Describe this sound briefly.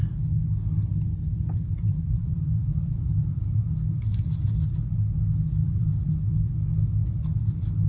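Steady low hum underneath, with soft scratchy brush sounds.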